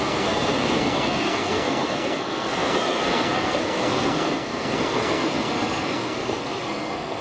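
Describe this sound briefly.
Container freight train wagons rolling past at speed.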